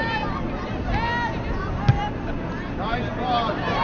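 Voices calling out across a soccer field over a background of crowd chatter, with a single sharp knock about two seconds in.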